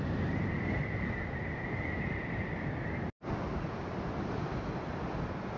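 Strong wind buffeting the microphone over the wash of surf, with a thin steady whistle through the first half. The sound drops out for an instant at a cut about three and a half seconds in.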